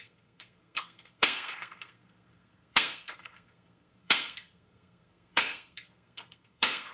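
Elite Force Glock 17 Gen 4 CO2 blowback airsoft pistol fired six single shots on a fresh CO2 canister, about one every second and a half. Each sharp crack is followed by a quick smaller snap.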